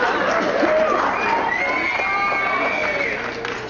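Several voices talking over one another, indistinct.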